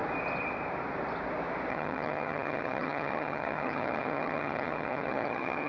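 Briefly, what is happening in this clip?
Diesel locomotive running slowly over pointwork, a steady rumble and rattle, with two brief high-pitched wheel squeals.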